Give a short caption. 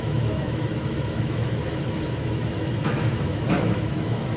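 Steady low mechanical hum and rumble of indoor machinery, with a few short clinks.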